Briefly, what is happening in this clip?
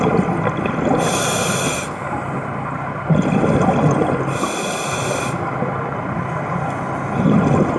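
Scuba diver breathing through a regulator underwater, about seven breaths.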